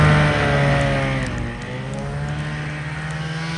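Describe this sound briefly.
Snowmobile engine revving as it drives through deep snow, its pitch rising and falling with the throttle.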